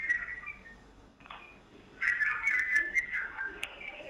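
A high, wavering whistling tone that fades within the first second, then comes back louder after about two seconds, with a short click just before the end.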